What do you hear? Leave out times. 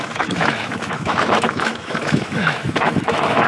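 Mountain bike riding fast down a dirt singletrack: tyres rolling over the dirt, with frequent short knocks and rattles from the bike over bumps.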